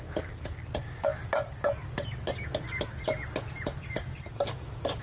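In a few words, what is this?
mortar and pestle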